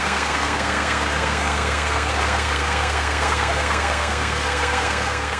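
Rushing water of a mountain stream: a steady, even hiss with no breaks.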